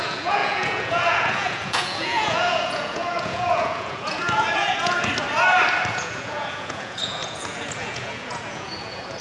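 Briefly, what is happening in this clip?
A basketball bouncing on a hardwood gym court during play, with many short high squeaks of sneakers on the floor and indistinct shouting voices in a large, echoing hall.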